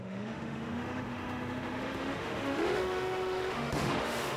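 Cinematic sound-design effects: a drone that climbs slowly in pitch, jumps to a higher held tone about three seconds in, then a sharp impact hit about a second later.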